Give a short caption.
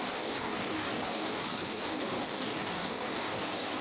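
Steady rush of water and air noise from a boat under way on open water, with a low steady hum underneath that drops out briefly a few times.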